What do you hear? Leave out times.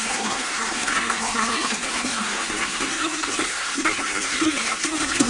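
Toilet flushing.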